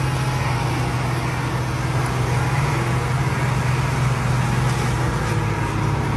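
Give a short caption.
Tractor engine running at a steady, even note.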